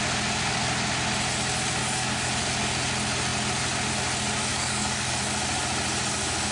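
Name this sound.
sawmill machine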